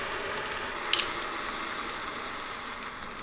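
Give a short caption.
Electric hot knife's heated wire loop melting a groove into the EPS foam core of a structural insulated panel, deepening the recess for lumber, with a soft, steady crackling sizzle.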